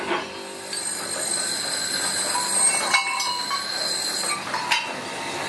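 Steel top-link tubes clinking and knocking against each other as they are handled on a workshop floor, a few sharp clinks over steady workshop machine noise with a thin high whine.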